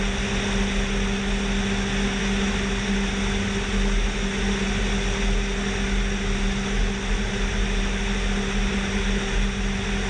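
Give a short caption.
Small single-engine plane's piston engine and propeller droning steadily in flight, under heavy wind rush through the open jump door.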